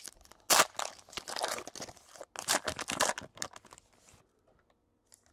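Foil wrapper of a 2017 Panini Chronicles Baseball card pack being torn open and crinkled by hand, a run of crackling rustles that stops about three and a half seconds in.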